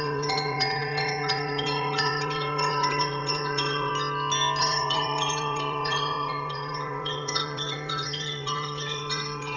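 Wind chimes tinkling in rapid, irregular strikes at many high pitches, over a steady low sustained tone.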